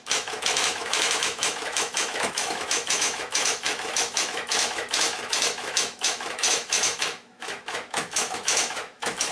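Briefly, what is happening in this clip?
Smith-Corona Coronet Electric 12 electric typewriter typing at a fast, steady pace, rapid key strikes with a few short pauses, over the steady hum of its motor.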